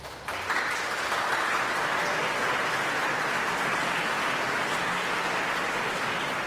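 Audience applause breaking out just under half a second in, as the orchestra's last chord dies away, then holding steady: the audience's response to the end of the aria.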